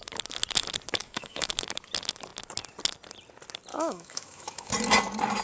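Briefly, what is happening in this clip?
Irregular crackling and clicking on a handheld phone's microphone as it is carried along a concrete sidewalk behind a child riding a hoverboard with a kick scooter.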